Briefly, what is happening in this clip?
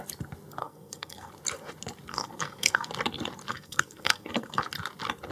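Close-miked chewing of raw croaker (민어), a dense, irregular run of small mouth clicks and bites that goes on without a break.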